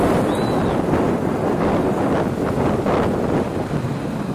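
Wind rushing over a helmet camera's microphone while riding a Bajaj Pulsar RS 200 motorcycle, covering the engine and the traffic; the rush eases a little near the end.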